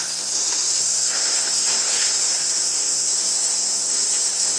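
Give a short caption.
Steady high-pitched drone of an insect chorus, with occasional brief rustles and clicks of leaves and branches.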